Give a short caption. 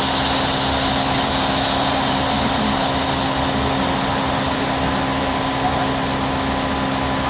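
Floodwater rushing along a street in a steady loud wash, with the engines of cars and a van driving through it and their wheels splashing.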